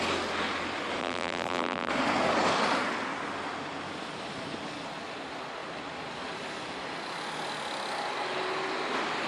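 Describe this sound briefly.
City street traffic: a steady wash of road noise with vehicles passing.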